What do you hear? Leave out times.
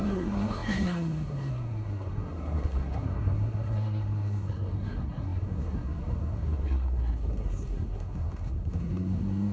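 Turbocharged Peugeot 106 GTI engine heard from inside the cabin, pulling hard on low wastegate boost of about 0.4 bar.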